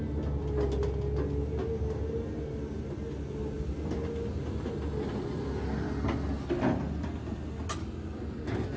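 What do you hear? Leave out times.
Caterpillar 320D hydraulic excavator working: its diesel engine runs steadily with a steady hum over a low rumble, and a few sharp clanks come from the bucket and boom linkage as the bucket is lifted and swung.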